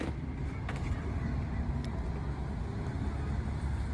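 Outdoor background noise, a steady low rumble, broken by one sharp, loud clack about a quarter of half a second in and a lighter click about half a second in.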